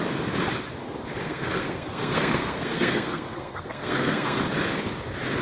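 Small ocean waves breaking and washing up a sandy beach, the surf rising and falling in several swells.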